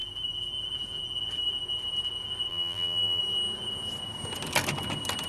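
School bus emergency exit alarm buzzer sounding one steady high-pitched tone, the sign that an emergency exit is open. A short clatter about four and a half seconds in.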